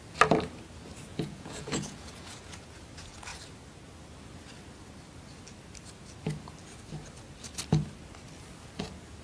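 Light clicks and taps of plywood model parts being handled as toothpicks are pushed in to pin a part in place, a few scattered sharp ticks with quiet between them.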